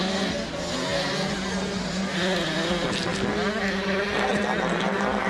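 Two-stroke 85cc motocross bike engine revving up and down as the rider works the throttle on the track, over a steady low hum.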